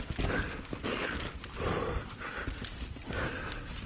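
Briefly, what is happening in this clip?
A mountain-bike rider's heavy, rhythmic panting, picked up close by a chin-mounted camera under a wind cover. It runs over the rattle and knocks of the bike and tyres going over roots and rocks on a fast descent.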